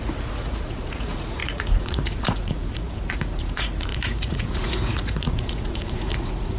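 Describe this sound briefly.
Domestic cat eating wet food (shredded chicken and rice in broth) from a bowl: faint, irregular chewing and mouth clicks, with a few sharper clicks now and then.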